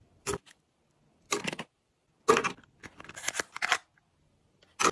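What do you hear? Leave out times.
Close-up handling of small cosmetic boxes, bottles and packets being set into a plastic drawer organizer: scraping, rustling and light clicks and taps of cardboard and plastic, in quick runs with silent gaps between.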